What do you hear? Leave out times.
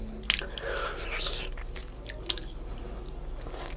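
Close-miked chewing of a mouthful of rice and tilapia curry eaten by hand: wet, uneven mouth sounds broken by several sharp clicks.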